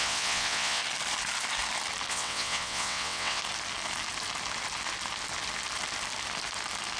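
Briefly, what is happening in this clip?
Chicken drumsticks frying in hot oil in a pan.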